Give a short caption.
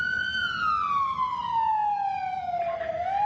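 Ambulance siren wailing, heard from inside the vehicle's cabin over engine and road noise.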